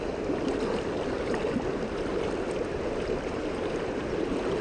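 Vaal River's shallow current rushing past, a steady even water noise.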